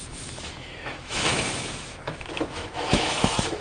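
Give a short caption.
Wooden drawer being worked in and out of its opening, wood rubbing on wood as its fit is tested.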